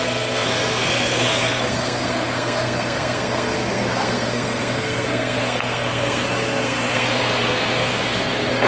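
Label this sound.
machine noise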